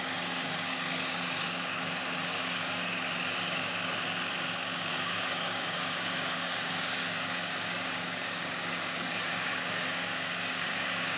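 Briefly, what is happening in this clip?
Sperry-New Holland 1880 Crop Cruiser forage harvester chopping corn under load: its Caterpillar V8 diesel runs at a steady pitch under a dense whir from the cutterhead and blower. An International Harvester tractor pulling the silage trailer alongside runs with it.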